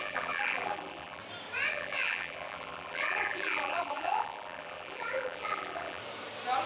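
A toddler's high-pitched babbling and cries in several short bursts, each rising and falling in pitch.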